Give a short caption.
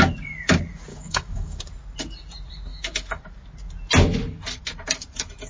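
Irregular sharp clicks and knocks with faint scraping as the old outer window frame strip is worked loose and pulled off the door glass of a Fiat 126 BIS. There are about half a dozen loud clicks among many small ones.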